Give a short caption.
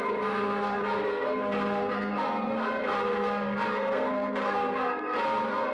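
A Bolognese-style 'quarto' of four medium-weight bronze church bells, hung in a wooden frame, rung in a 'doppio', heard close up inside the belfry: strokes follow one another quickly and their tones overlap into a dense, continuous ringing that slowly gets a little quieter. The ringer describes the bells as of quite poor quality.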